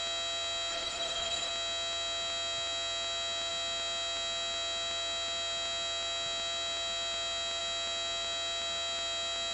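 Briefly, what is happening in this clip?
Steady electrical hum made of several constant high-pitched tones over a faint hiss; the crash itself is not heard.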